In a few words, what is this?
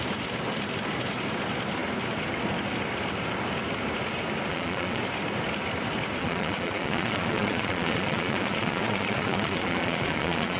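packing machine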